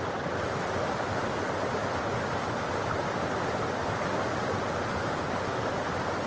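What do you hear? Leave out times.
Fast, high-running woodland stream rushing over a small cascade close by: a loud, steady rush of white water.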